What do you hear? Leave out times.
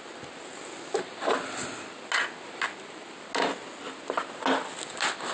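Handling noise from a hand-held camera: about eight light, irregular clicks and taps over a faint steady hiss.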